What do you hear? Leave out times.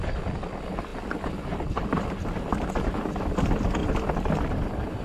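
Polygon Siskiu T8 mountain bike ridden over a dirt trail, with a steady low rumble of wind on the microphone and tyre noise, crossed by irregular clicks and knocks from the bike rattling over bumps.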